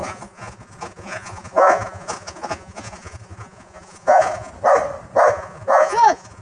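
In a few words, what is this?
dog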